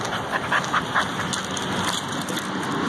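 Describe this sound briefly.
Footsteps of a person and a dog walking, over a steady background hiss.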